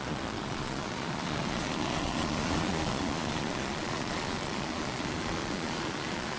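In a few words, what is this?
sea waves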